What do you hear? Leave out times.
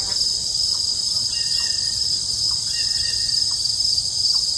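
Steady high-pitched chorus of crickets in a late-summer meadow.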